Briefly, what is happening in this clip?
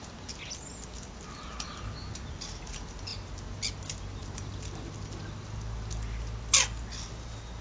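Common starlings at a feeder: scattered short chirps, whistles and clicks.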